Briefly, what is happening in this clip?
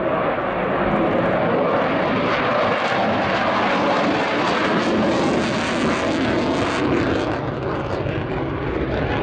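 Sukhoi Su-27 fighter's twin AL-31F turbofan engines running loud and steady as the jet manoeuvres in a flying display.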